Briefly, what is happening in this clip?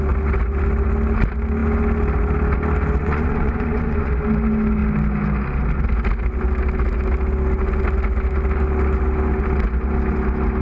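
Motorcycle engine running at speed under a heavy, constant wind rumble on the onboard microphone. The engine pitch rises and falls with the throttle, with a few sudden drops like gear changes.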